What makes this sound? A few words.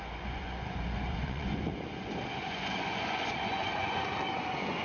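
train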